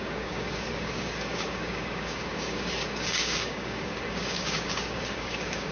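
Garlic bulb being broken apart into cloves by hand: soft, papery crackling and rustling of the dry garlic skins in several short bursts, the clearest about three seconds in, over a faint steady hum.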